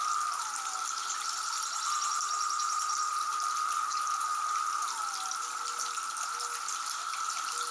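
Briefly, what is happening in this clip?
Water splashing and trickling from a two-tier garden fountain into its basin, steady and unbroken.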